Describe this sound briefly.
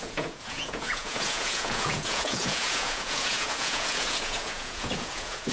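Rustling and swishing of a long heavy coat as it is swung onto the shoulders and pulled into place.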